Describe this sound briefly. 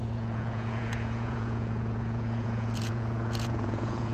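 Sikorsky S-76 helicopter running on the ground with its rotors turning as it taxis, a steady low rotor hum under a set of engine tones.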